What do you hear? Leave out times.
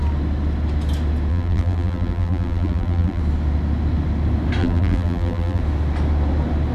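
Heavy diesel of a parked semi-truck idling with a steady low hum, with a few sharp clanks from unloading at the trailer's rear.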